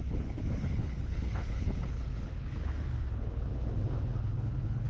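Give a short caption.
Motorcycle engine running on a hairpin climb, its note falling and rising with the throttle through the bends, under heavy wind buffeting on a helmet-mounted microphone.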